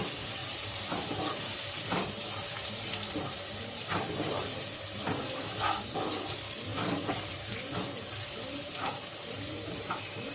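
Chopped onions, urad dal, cashews and almonds sizzling in oil in a nonstick kadai, with a wooden spatula stirring and scraping the pan about once a second.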